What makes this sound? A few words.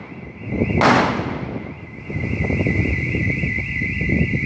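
gunshots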